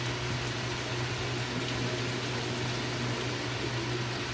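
Pork, liver, carrots and green peas sizzling and simmering in a frying pan: a steady hiss, with a low steady hum underneath.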